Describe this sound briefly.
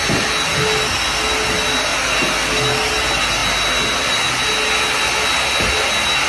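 Stick vacuum cleaner running steadily on carpet, with a steady high whine.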